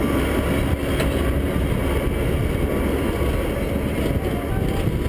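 Steady low noise of a farm vehicle running while under way, heard from on board.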